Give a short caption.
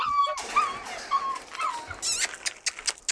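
Five-week-old white Swiss shepherd puppies whining and yelping.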